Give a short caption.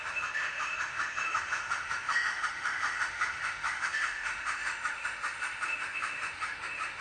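Sound-equipped N scale model steam locomotive playing fast, even steam chuffs with a steady hiss through its small onboard speaker as it runs past.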